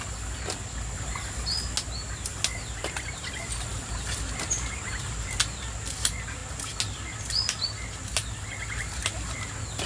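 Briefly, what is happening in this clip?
Crisp, irregular snaps of fresh genjer (yellow velvetleaf) stalks being broken by hand, over a steady low rumble and a constant high tone.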